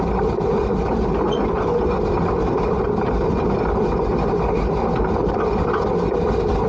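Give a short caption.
Peckett industrial steam locomotive under way, heard close up from its coal bunker: a steady, loud rumble and hiss of the engine and train running, with no distinct beat.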